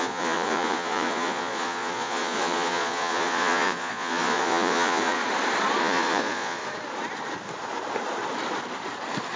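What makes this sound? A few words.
surf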